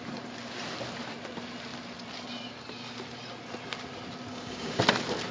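A plastic cooler of bagged fish set down into a small boat: a few light knocks and one loud thump about five seconds in, over a faint steady hum.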